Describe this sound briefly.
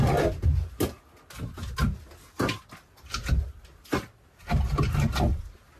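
Split firewood logs being pulled from a wooden rack and stacked in the arm: repeated sharp wooden knocks as the pieces clack together, with rustling between them.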